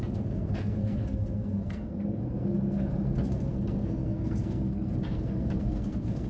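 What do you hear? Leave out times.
Mercedes-Benz O530 Citaro Facelift Ü bus's rear-mounted engine idling steadily with a low hum, the bus standing still.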